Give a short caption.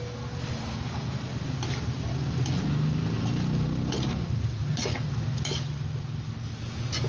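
Metal spatula clanking and scraping against an aluminium wok while ground pork and sliced hotdogs are stir-fried, over a steady sizzle.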